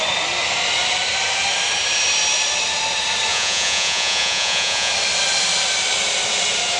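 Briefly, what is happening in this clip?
British Airways Airbus A321's jet engines whining steadily as the airliner taxis and turns onto the runway: a loud even roar with several high whines drifting slightly in pitch.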